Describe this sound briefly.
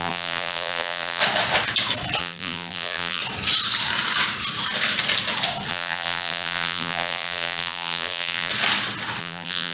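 Foil potato chip packets crinkling and rustling as they are handled, mixed with chips being crunched, in irregular crackly bursts throughout.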